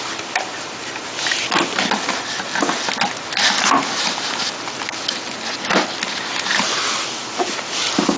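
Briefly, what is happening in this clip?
Irregular sharp clicks and knocks of plastic plug-in timers and plugs being handled at a wall outlet, with some rustling in between.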